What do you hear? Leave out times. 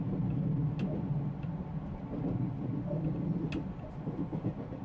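JR Central Series 383 tilting electric train running along the line, heard from inside its front cab.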